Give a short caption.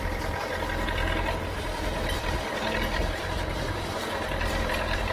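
Belarus 825 tractor's four-cylinder diesel engine running steadily as it pulls a loaded cassava trailer at low speed.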